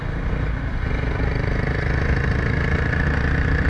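Small motorcycle engine running at steady cruising speed with rushing road and wind noise, getting slightly louder through the second half.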